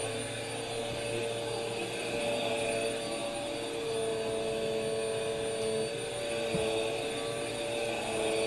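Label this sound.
vacuum cleaner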